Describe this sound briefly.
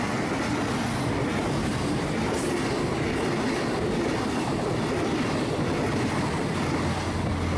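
Freight train, an EF210 electric locomotive hauling container wagons, approaching and running through the station.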